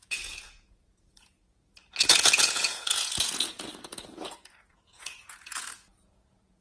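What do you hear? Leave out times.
Small plastic toy cases being handled and opened: clicks and snaps of plastic lids, with rustling and rattling of the confetti and beads inside. The sound comes in separate bursts with pauses between.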